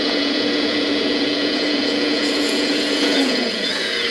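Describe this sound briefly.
Electric hydraulic pump of a 1:14 scale RC Volvo EC160E excavator whining steadily under load.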